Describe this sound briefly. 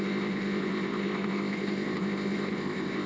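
Quadcopter's DJI stock brushless motors and propellers buzzing loudly at a steady pitch, recorded by the camera on board. The pitch rises and dips a few times as the throttle changes.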